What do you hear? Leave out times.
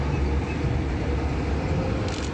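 Engines of eight-wheeled armoured vehicles driving past in a column: a steady, deep rumble with a faint steady whine.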